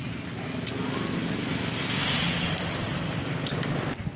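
A motor vehicle's engine running nearby: a steady low hum that stops about four seconds in. A few light metallic clicks come from engine parts being handled.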